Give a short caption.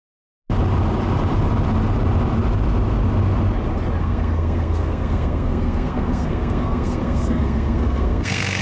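Nissan Skyline RB26DETT twin-turbo straight-six heard from inside the cabin, cruising at freeway speed with a steady low drone of engine and road noise.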